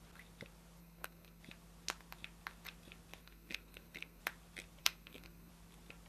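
Plastic pump of a tinted-balm bottle being pressed and handled: a dozen or so faint, irregular clicks, the sharpest about five seconds in.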